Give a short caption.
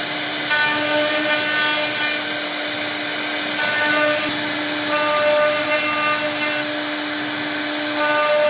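CNC router spindle running with a steady whine while its bit carves a relief pattern into a wood panel.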